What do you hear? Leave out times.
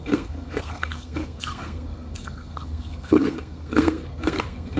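Yellow foam ice being bitten and chewed, close-miked.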